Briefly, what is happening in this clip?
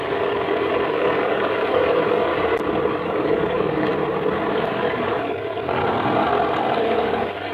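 Electric jigsaw sawing through plywood: a steady high motor whine over the blade's rapid chatter.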